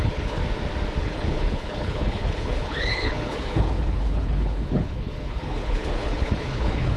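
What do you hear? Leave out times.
Loud, steady low rumble of a train running, from the ghost train dark ride's effects soundtrack.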